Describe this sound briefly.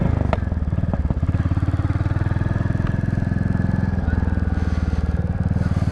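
Royal Enfield Classic 350's single-cylinder engine running under way, its revs rising and falling as the motorcycle rides along.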